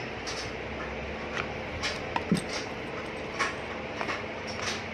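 Light clicks and taps from hands handling an electric winch and its corded remote, with one sharper knock about two seconds in.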